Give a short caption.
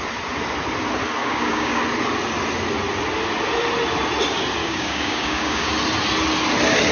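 City street traffic: motor vehicles running and passing on the road.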